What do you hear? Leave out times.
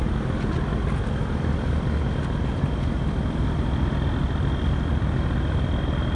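Passing container ship's engine heard across the river as a steady low rumble.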